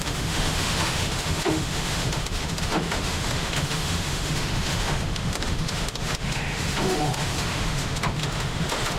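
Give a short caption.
Heavy rain pelting a car's windshield and roof, heard from inside the car as a loud, steady hiss.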